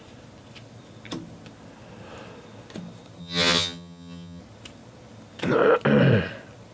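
A man clearing his throat in two short parts near the end, the loudest sound here. Before it come faint clicks of trading cards being handled and shuffled, and a short sharp sniff about three and a half seconds in.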